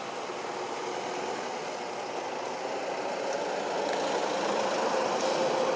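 An engine running steadily with a low hum, growing gradually louder toward the end.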